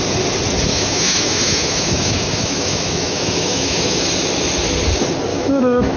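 Cherry tomatoes, olives and capers sizzling in a hot frying pan: a steady hiss that dies away about five and a half seconds in as the pan comes off the heat. A person's voice follows briefly near the end.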